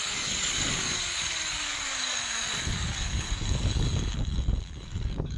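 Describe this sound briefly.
Zipline trolley pulleys running down the steel cable: a steady hiss with a whine that rises slowly as the rider speeds up.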